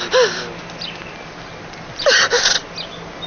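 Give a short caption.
A man sobbing: short gasping, breathy sobs with brief broken cries, about six in all, in clusters with pauses between.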